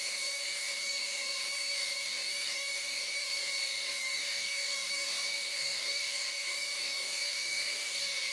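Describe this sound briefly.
Mobula tiny-whoop FPV micro drone's motors and propellers whining at a steady high pitch over a hiss, holding an even throttle.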